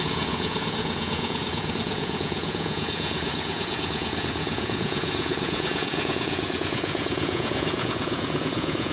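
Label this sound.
helicopter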